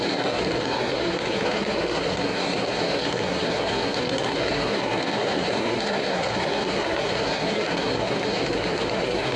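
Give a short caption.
Steady wind rush over the microphone mixed with a motorcycle engine droning at a constant cruising speed on the open road.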